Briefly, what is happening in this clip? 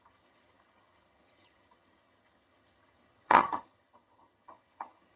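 Metal utensils knocking and clinking against a bowl of icing glaze.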